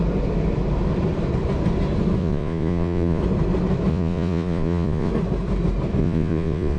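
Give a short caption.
Freight cars of a mixed manifest train rolling past at a grade crossing: a steady loud rumble and clatter of steel wheels on the rails.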